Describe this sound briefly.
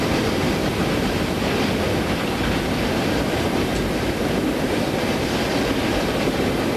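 GWR 2-8-0 steam locomotive No. 3850 working hard on a mineral-wagon freight, its exhaust beating fast and evenly with plenty of steam hiss.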